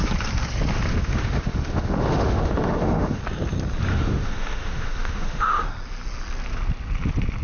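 Downhill mountain bike rolling fast over a loose gravel and stone track: tyres crunching and the bike rattling over the stones, with wind buffeting the microphone.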